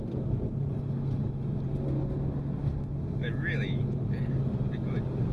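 In-cabin engine and road noise from a Renault Megane RS250's turbocharged 2.0-litre four-cylinder, cruising with a steady engine note that holds from about half a second in until near the end.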